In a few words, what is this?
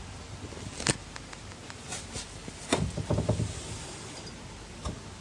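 sliding door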